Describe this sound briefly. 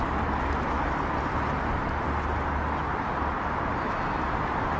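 Steady city background noise: a hum of distant traffic with a low rumble underneath.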